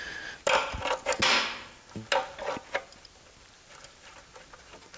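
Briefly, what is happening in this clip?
Crescent wrench clinking and knocking against a threaded metal oil-line fitting on a motorcycle as the fitting is loosened.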